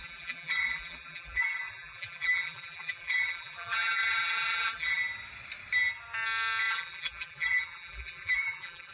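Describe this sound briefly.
Sound system of a Con-Cor Aerotrain model locomotive played through its small speaker: a steady diesel idle.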